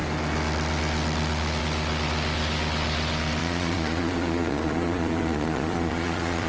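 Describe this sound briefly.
Paramotor engine and propeller running steadily in flight: a loud, even drone of unchanging pitch, with wind rushing past.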